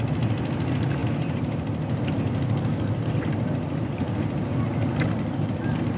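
Steady low rumble of ship's engines as the passenger ship gets under way, with faint scattered ticks over it.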